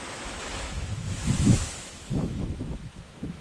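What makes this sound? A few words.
honeybee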